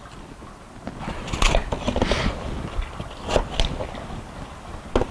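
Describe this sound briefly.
Paring knife cutting through a crisp peeled apple on a bamboo cutting board: crunchy slicing with a few sharp taps as the blade meets the board.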